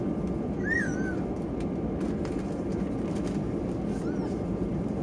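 Cabin noise inside an Airbus A320 taxiing: a steady low rumble of the engines and the rolling airframe, with a few light ticks. A short squeaky chirp sounds about a second in, and a fainter one a little after four seconds.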